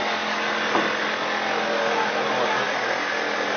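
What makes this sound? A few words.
room noise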